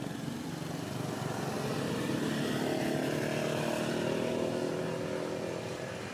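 A motor vehicle's engine passing by, swelling to its loudest about three seconds in and then fading.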